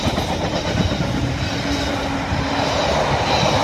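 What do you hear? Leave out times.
A Class 66 diesel freight locomotive grows louder as it approaches and passes.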